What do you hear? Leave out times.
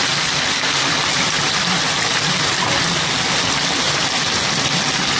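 Small chicken pieces frying in a pan of really hot oil.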